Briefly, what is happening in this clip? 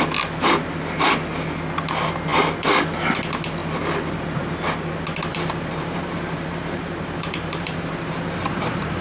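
Computer mouse buttons clicking, some single clicks and some quick double-clicks in small clusters, over a faint steady hum.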